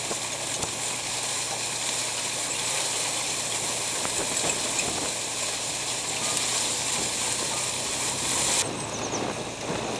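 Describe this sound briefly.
Engine of a small open-frame vehicle running as it is driven, growing louder as it approaches.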